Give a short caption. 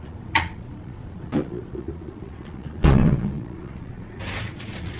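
A run of household handling noises: clicks and knocks of doors and a refrigerator being opened and closed, and packaged food being set down on a stainless-steel counter.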